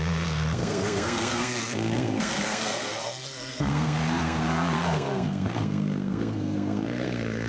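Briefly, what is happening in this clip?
ATV engines racing, revving up and down over and over.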